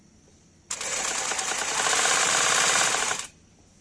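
Brother Pacesetter sewing machine running at speed, stitching the dense zigzag for the first side of a buttonhole. It starts about a second in, runs louder from the middle, and stops abruptly after about two and a half seconds.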